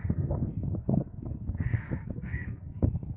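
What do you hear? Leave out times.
Crows cawing over and over, many harsh calls overlapping with hardly a pause. These are typical of adult crows alarm-calling over a fledgling on the ground.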